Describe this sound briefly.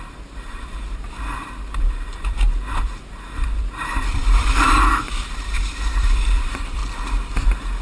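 Snowmobile riding over snow and heather, heard muffled through a GoPro Hero2's sealed housing: a constant deep rumble with irregular knocks and rattles from the bumps.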